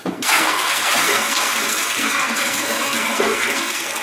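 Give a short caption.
A few light knocks.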